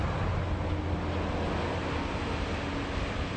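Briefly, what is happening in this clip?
Waterfall at Devil's Washbowl in Malad Gorge, rushing steadily into its rocky pool, mixed with wind buffeting the microphone and the low rumble of interstate traffic close by.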